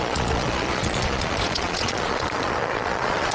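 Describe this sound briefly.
Light clicks and taps of a rider handling gear and controls at a scooter's handlebars, scattered irregularly over a steady low background rumble.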